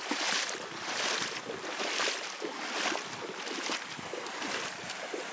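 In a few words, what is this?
water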